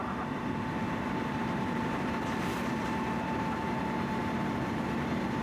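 Fire apparatus diesel engine running steadily to power the aerial water streams, with a constant whining tone over a low rumble.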